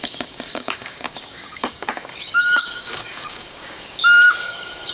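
Eurasian pygmy owl calling: two short, level whistles about a second and a half apart. They follow a run of sharp clicks in the first two seconds.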